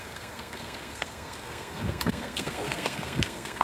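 Pigs feeding at a wooden grain feeder: from about two seconds in, low grunts come with scattered sharp clicks and knocks of eating.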